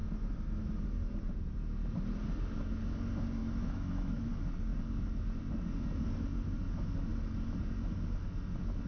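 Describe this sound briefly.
ATV engine running steadily while riding along a gravel trail, heard from the rider's seat, with its pitch drifting a little as the throttle changes.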